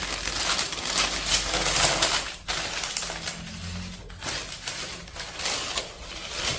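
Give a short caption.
Crinkling and rustling of paper packaging being handled, as from a shoebox being opened and its wrapping paper moved about, with a few soft knocks.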